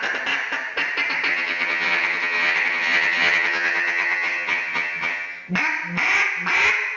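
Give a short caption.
Coco-and-acrylic mini midget mallard duck call blown by mouth, giving long runs of rapid quacking notes with brief pauses between the runs.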